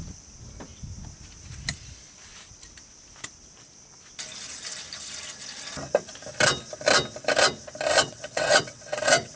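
A few faint knocks, then water poured from a bottle into a steel pot. Then a knife cuts shallots on an aluminium tin lid in sharp strokes about two a second, pausing and starting again near the end.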